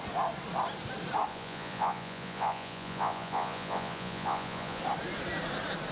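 Marine One, a Sikorsky VH-3D Sea King helicopter, with its turbine engines running steadily: a steady high whine over a low hum. Short sharp sounds, about two a second, break in over it.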